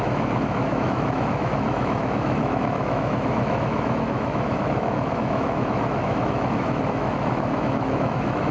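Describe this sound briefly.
Ilyushin Il-14's Shvetsov ASh-82T fourteen-cylinder radial engine running at a steady speed with its propeller turning, in a ground test run after its oil cooler was replaced.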